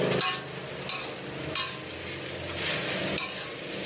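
Metal spatula stirring and scraping fried rice around a metal wok over a soft sizzle of frying, with a few sharp clinks of the spatula against the pan.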